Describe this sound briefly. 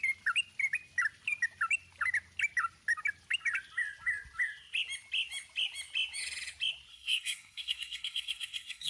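Several songbirds singing over one another: white-rumped shama, wambi and yellow-vented bulbul. They give fast strings of down-slurred whistles, rattling trills and repeated high notes, with hardly a pause.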